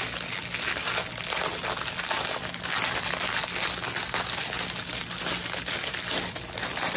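Clear plastic bag crinkling and crackling continuously as it is handled and opened around a strip of small bagged diamond-painting drills.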